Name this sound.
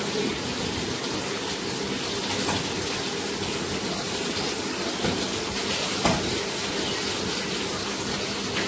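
frying fish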